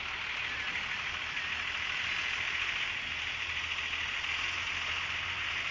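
Diesel engine of a truck-mounted water well drilling rig running steadily at low revs as the truck inches along a low-bed trailer, with a steady high hiss over the low hum.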